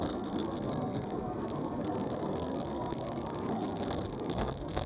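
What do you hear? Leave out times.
Steady rush of wind buffeting an action camera's microphone on a road bicycle descending at about 50–60 km/h.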